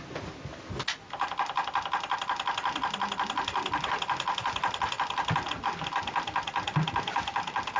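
Sangamo Weston S317.1.22 time switch's synchronous motor mechanism, just powered up, chattering with a faint rapid clicking of about eight clicks a second that starts about half a second in. The mechanism is jammed and not running as it should.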